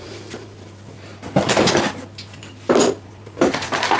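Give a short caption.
Handling noise from setting up a small paludarium.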